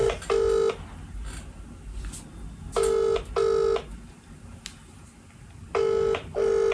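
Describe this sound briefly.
British telephone ringback tone through a mobile phone's loudspeaker while an outgoing call rings.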